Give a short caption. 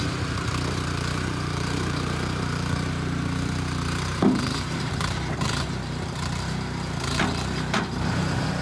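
Small engine of an ATV-towed stone picker running steadily, with a few short knocks and clanks now and then.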